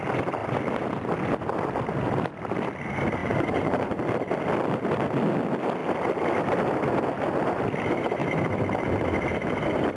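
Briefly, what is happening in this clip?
Road and wind noise of a moving vehicle.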